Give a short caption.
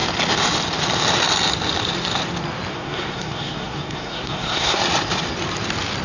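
Dry oak leaves and grass rustling and crackling under a hand digging in the leaf litter.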